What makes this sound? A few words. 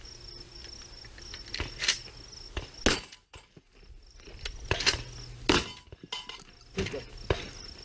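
revolver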